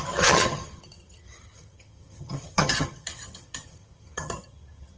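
A serving spoon scooping cooked rice out of a stainless steel pot: a loud scraping rustle in the first second, then about six sharp clinks and knocks of the spoon against the pot's rim and side.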